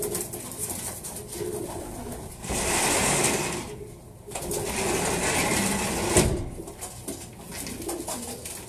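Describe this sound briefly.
Racing pigeons cooing in the loft.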